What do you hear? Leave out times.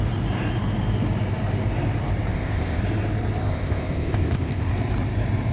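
Steady low rumble of a running engine, even throughout.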